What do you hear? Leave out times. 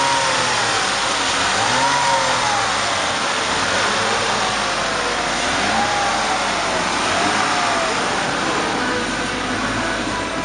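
2006 Ford Five Hundred's 3.0-litre V6 running under the open hood, its revs rising and falling again and again.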